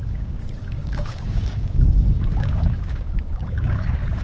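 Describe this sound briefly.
Wind buffeting the microphone outdoors, a low uneven rumble, with a few faint brief rustles.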